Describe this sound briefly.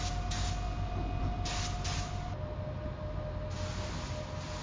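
Paint spray gun hissing steadily as undercoat is sprayed onto a steel boat hull, with several short breaks in the spray.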